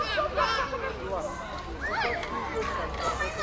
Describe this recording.
playground, early summer evening